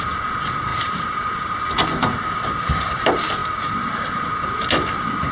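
A handful of short knocks and clicks as a large fiberglass dome panel is pushed and worked into place, over a steady faint high-pitched whine.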